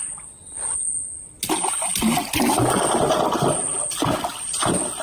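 Water splashing and sloshing at a canoe, with several sharp splashes from about a second in until near the end. An insect's high, pulsing buzz repeats about once a second throughout.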